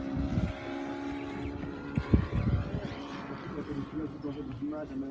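Brushless motors of FPV racing quadcopters armed and idling on the ground, a steady motor whine that holds throughout and eases slightly near the end.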